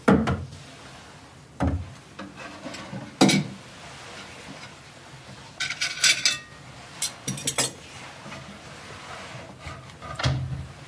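Three knocks on a wooden table, then two quick runs of metallic clinks as a spoon and fork are set down on a glass plate, and a last dull thump near the end.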